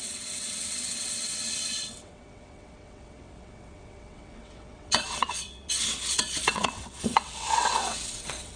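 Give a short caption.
Wheat berries being handled with a metal scoop in a glass bowl: scattered clinks and knocks of scoop on glass, a steady rising hiss of grain pouring that stops abruptly.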